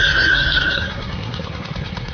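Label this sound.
tractor engine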